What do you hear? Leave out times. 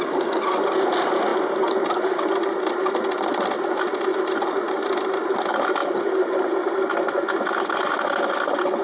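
Summer toboggan sled running down a steel trough track, heard from on board: a steady rolling rumble with frequent clicks and clattering from the sled on the track.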